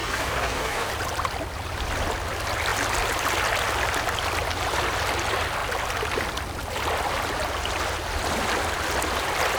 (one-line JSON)
{"title": "講美村, Baisha Township - Wave and tidal", "date": "2014-10-22 09:16:00", "description": "Wave and tidal, Wind\nZoom H6 + Rode NT4", "latitude": "23.62", "longitude": "119.61", "altitude": "7", "timezone": "Asia/Taipei"}